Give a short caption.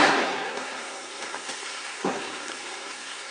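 20 mm firework cake (Kimbolton 'Bees in the Trees') firing its last shots: about eight sharp launch bangs, each trailing into hissing and crackling.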